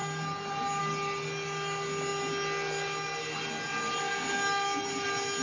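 CNC router running, its spindle and stepper motors giving a steady whine of several held tones over the noise of the bit cutting wood.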